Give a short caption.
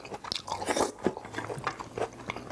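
Close-miked chewing and mouth noises of a man eating a mouthful of seafood jjajang (black bean sauce) meat and vegetables, steady smacking and clicking with a few louder stretches.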